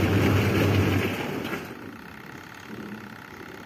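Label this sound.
washing machine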